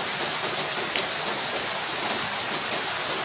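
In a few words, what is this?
rain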